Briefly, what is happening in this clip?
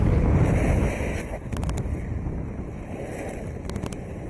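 Downhill longboards running at speed on asphalt, with wind rushing over the microphone.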